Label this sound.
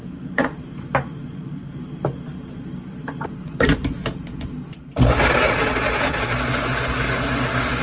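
blender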